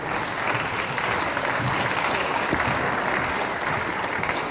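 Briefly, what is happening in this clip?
Snooker audience applauding a match-winning break.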